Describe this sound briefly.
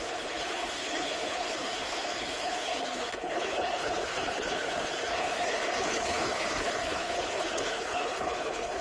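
Traxxas TRX-6 six-wheel RC crawler driving, heard from on board: a steady whine from its electric motor and geared drivetrain.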